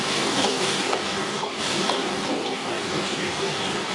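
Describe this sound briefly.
Wok cooking over a high flame: a metal ladle scraping and clacking against the wok many times over a steady sizzle of frying food, with a steady hum beneath.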